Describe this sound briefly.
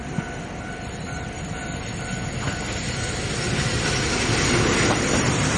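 JR Hokkaido H100 "DECMO" diesel-electric railcar running past close by.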